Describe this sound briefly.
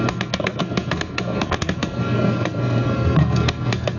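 Ratchet of an Ollie Baker-type mainspring winder clicking rapidly as its crank handle is turned, winding a clock barrel mainspring tight.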